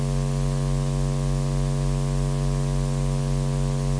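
Steady electrical mains hum with a buzzing row of overtones and a light hiss, from the commentary microphone's audio line while nobody speaks.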